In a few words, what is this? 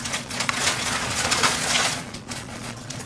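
packing paper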